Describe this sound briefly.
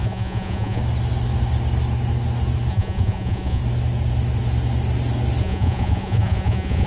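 Steady low rumble of street traffic, a vehicle engine running.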